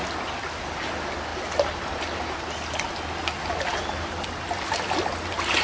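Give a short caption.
Pool water lapping and sloshing around a camera at the water's surface.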